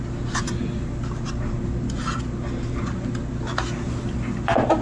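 Small plastic model building handled over a tabletop: a few faint ticks, then a quick cluster of sharp plastic clacks about five seconds in as it is set down on the table.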